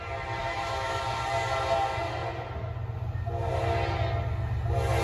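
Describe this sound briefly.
Multi-note air horn of a consist of four new ES30ACi diesel-electric locomotives sounding three blasts in a row, the first one long, over the low rumble of the engines. It grows louder as the train approaches.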